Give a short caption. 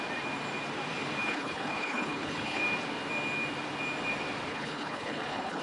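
Steady mechanical hum of urban background noise.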